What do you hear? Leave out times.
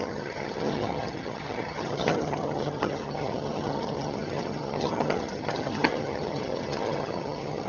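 Mountain bike rolling fast down a dirt singletrack: a steady rush of tyres on dirt and wind over the microphone.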